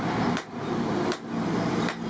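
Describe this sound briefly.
Hand hammer forging a red-hot steel file on an anvil.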